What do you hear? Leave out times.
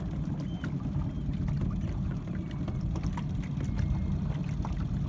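Boat's engine running slowly as a steady low rumble, with water splashing and trickling against the hull.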